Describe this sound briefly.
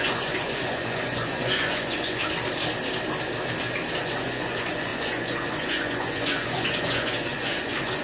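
Shower water running steadily and splashing on a tub floor, with small patters of drops.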